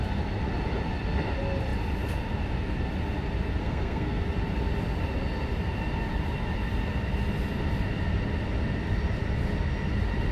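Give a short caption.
Running sound inside a Keikyu 1500 series electric train car with Toyo IGBT-VVVF inverter control: steady rumble of wheels on rail.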